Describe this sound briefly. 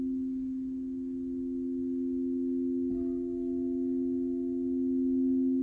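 Frosted quartz crystal singing bowls played with a mallet: two low bowls sustain steady overlapping tones that swell and fade.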